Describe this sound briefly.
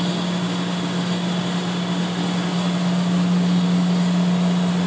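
1966 Cleaver Brooks oil-fired boilers running: a loud, steady drone with a strong low hum under a broad rushing noise.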